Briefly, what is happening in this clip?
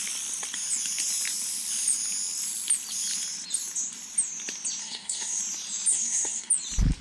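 Niltava nestlings begging with a dense, continuous stream of high, thin, rapid chirps as the parents bring food. A few dull thumps are scattered through it.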